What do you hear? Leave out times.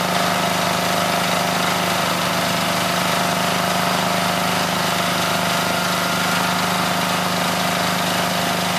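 Coconut husk shredder driven by a small single-cylinder engine, running steadily.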